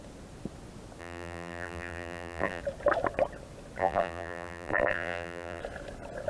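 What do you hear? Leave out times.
Muffled underwater sound picked up by a camera held under water in a river: low gurgles and bubbly swells with a scattered run of sharp clicks and knocks.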